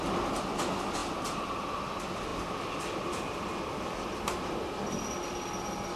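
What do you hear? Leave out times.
Stockholm metro train running on the rails.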